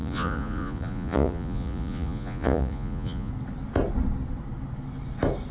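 Five light, sharp taps about a second and a half apart, fingertips tapping on the desk, over quiet room tone.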